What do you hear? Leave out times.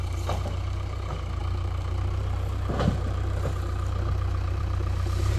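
Motor vehicle engine running steadily with a low rumble, with a few light clicks or knocks scattered through.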